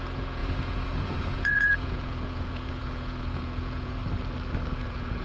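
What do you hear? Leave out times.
Motorcycle engine running while riding on a wet road.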